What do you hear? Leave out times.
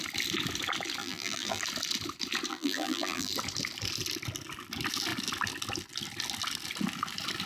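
A pan of motor oil and muck sizzling and bubbling over an open flame, with dense, steady crackling.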